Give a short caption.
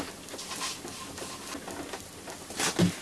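Sparse small clicks, taps and rustles of hands working with bait and tackle in a small ice-fishing tent.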